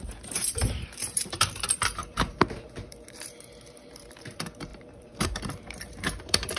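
A bunch of keys jangling and clicking in the hand in irregular bursts, with a few sharper knocks, over a faint steady hum.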